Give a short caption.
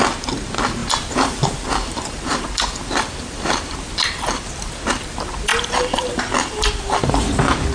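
Close-up crunching and chewing of a mouthful of crispy bánh xèo (Vietnamese rice-flour crepe) with fresh greens.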